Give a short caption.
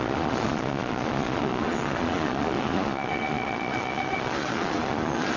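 Singapore North South Line MRT train running along an elevated viaduct: a steady rolling noise of wheels on track.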